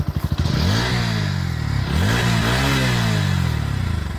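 Bajaj Pulsar NS160 BS6 single-cylinder engine idling, then revved twice, each rev rising and falling back to idle, heard through its small underbelly silencer.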